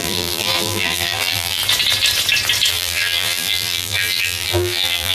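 An egg frying in a thin layer of hot garlic-infused oil in a steel wok, sizzling with dense, rapid crackles. A metal spatula scrapes across the wok as the egg is lifted out.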